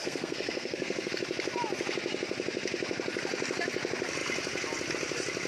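A small engine running steadily, a fast, even chugging pulse.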